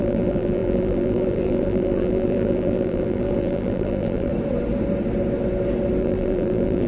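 Jet airliner cabin noise while taxiing: a steady low rumble from the engines at taxi power with a constant two-note hum, heard from inside the cabin.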